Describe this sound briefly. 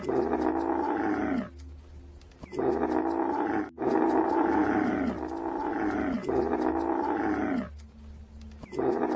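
A run of animal calls.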